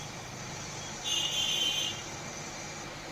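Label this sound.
hot air gun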